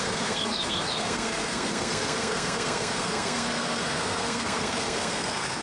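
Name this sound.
waterfall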